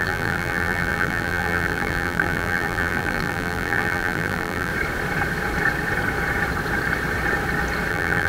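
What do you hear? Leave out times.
Waterfall pouring steadily into a koi pond: a continuous, unchanging rush of falling and splashing water.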